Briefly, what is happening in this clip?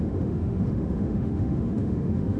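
Airbus A320 jet engines and airframe heard inside the cabin as a steady low rumble while the airliner rolls on the ground, not yet at take-off thrust.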